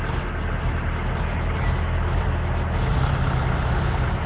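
Road vehicle's engine running with a steady low hum.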